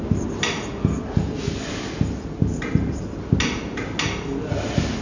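Marker writing on a whiteboard: a run of irregular light taps and knocks, with a few short, scratchy strokes.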